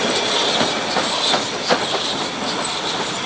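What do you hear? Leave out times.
Narrow-gauge steam locomotive rolling slowly past close by with a steam hiss.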